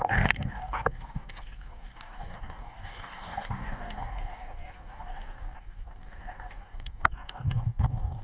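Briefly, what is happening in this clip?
Sea water sloshing and gurgling, with many small knocks and clicks over a low rumble.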